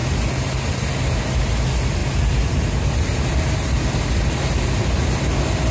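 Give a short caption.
Heavy road-construction machinery, a cold milling machine, running steadily: a low engine hum under a loud, even rushing noise that does not change.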